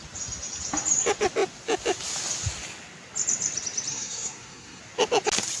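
A domestic hen clucking in quick rhythmic runs, twice, with faint high chirps of small birds between them.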